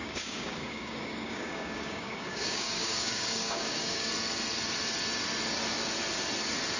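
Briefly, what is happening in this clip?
Steady running noise of rubber injection press machinery.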